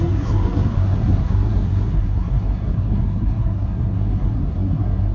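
A boat's engine running steadily, a low drone with a constant hum and no change in speed.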